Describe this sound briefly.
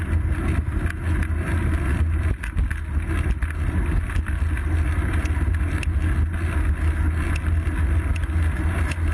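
Bicycle riding on a city street heard through a seat-post-mounted GoPro: a loud, steady low rumble of wind on the microphone and road vibration, with tyre and traffic noise above it.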